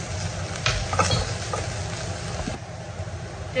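Wooden spatula stirring chopped onions and ginger-garlic paste in hot oil in a nonstick pan: a light frying sizzle with a few scraping knocks about a second in, over a steady low hum. The sizzle thins out near the end.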